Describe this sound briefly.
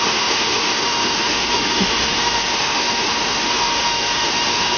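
Sawmill band saw running and cutting through a block of teak.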